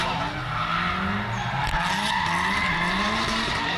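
Group B rally car engines revving up and down on the track, with tyre squeal and a single sharp bang about two seconds in.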